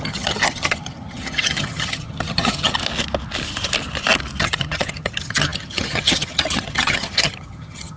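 White paperboard packaging box being handled and pulled apart by hand: a run of crackles, scrapes and sharp clicks.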